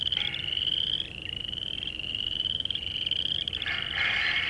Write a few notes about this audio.
Spring peepers (chorus frogs) announce the beginning of spring. I sat on the side of the levee and recorded these frogs about 250 feet away from their seasonal pond. From prior experience I knew if I got any closer they would cease calling. As a result, there are also the sounds from the nearby concrete plant, birds circling overhead, planes and traffic.